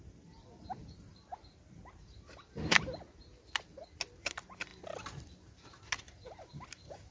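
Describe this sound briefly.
Spurfowl pecking seed from a plastic bottle feeder on a wooden stump: irregular light taps and clicks, with a few louder knocks scattered through.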